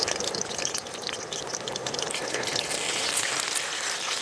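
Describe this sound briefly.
Eggs frying in hot oil in a stainless steel wok on a gas camping burner, a steady crackling sizzle.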